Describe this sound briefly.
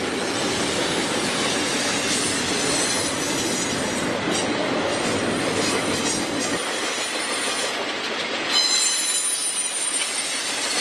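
Norfolk Southern freight locomotive horn sounding a long blast, a short blast and a final long blast.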